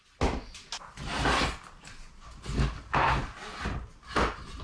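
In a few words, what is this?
cordless drill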